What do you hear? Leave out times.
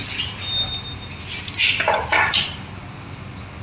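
Hands working a plastic LED-strip channel and small tools: scattered rustling, scraping and clicks.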